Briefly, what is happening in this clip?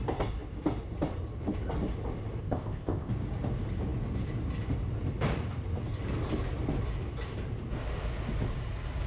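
Passenger express train running on the rails, heard from on board: its wheels clatter over rail joints and points in a run of quick, uneven clicks.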